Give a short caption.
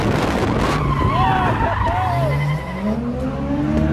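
Nissan Silvia drift car's engine revving up and down over and over through a drift run, with the tyres squealing and skidding, heard from inside the cabin.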